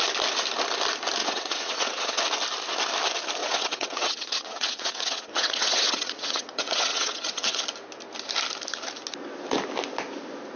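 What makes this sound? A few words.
parchment paper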